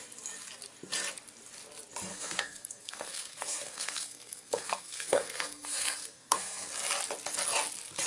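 Ricotta, Parmesan and parsley being mixed by hand in a stainless steel bowl: irregular wet squishing and scraping strokes, with a few sharp knocks against the bowl.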